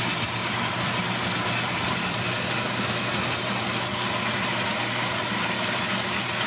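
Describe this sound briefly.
An açaí pulping machine running with a steady hum, its beater churning açaí fruit with added water to separate the pulp from the seeds.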